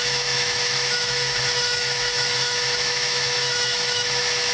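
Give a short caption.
CNC router spindle running steadily while its engraving bit cuts lettering into 3 mm cardboard: a constant high whine over a steady hiss, with a fainter higher tone that comes and goes as the machine moves.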